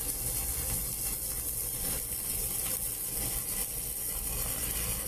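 Stick-welding arc from a Sasuke LCD 220S inverter welder burning steadily on a 3.2 mm electrode, a steady hiss with no breaks.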